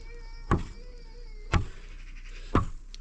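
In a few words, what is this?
knocking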